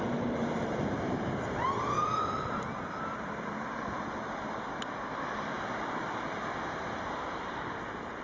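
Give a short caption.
Fire engine's two-tone-free wailing siren.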